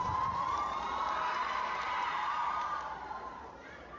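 Audience cheering, many voices at once, dying down over the last second.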